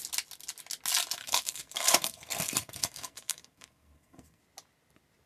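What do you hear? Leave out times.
Shiny plastic wrapper of a hockey card pack being torn open and crinkled by hand.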